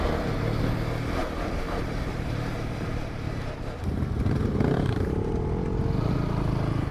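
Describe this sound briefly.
Motorcycle engines running as the bikes ride a rough dirt road.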